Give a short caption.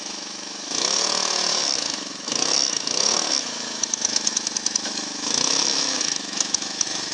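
Leshy 2x2M two-wheel-drive motorcycle's small engine running with a rattly note, revving up and down as the machine is ridden through snow.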